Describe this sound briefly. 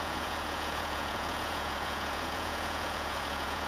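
Heavy-haul truck's diesel engine running steadily at low speed, heard from inside the cab: a constant low drone with slight shifts in pitch.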